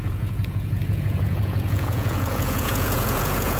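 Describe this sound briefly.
A 2009 Chevrolet Duramax LMM 6.6 L turbodiesel V8 idles steadily in park, with no load from the transmission; in park the bottom-end knock it makes under load in gear is gone.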